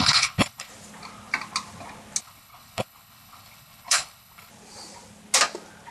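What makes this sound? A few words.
electrical wiring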